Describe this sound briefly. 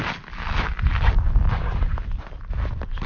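Crunching and knocking of broken ice and slush as a collapsible mesh fish trap is hooked up through a hole in the ice with a pole and hauled out onto the ice.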